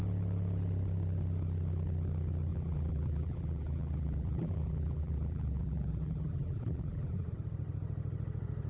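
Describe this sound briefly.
Yamaha MT-07 parallel-twin engine with a Yoshimura exhaust, heard from the rider's seat while riding.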